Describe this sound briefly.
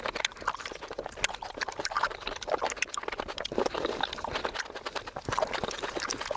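Close-miked ASMR eating of fresh fruit.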